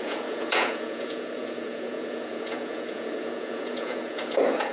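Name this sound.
computer clicks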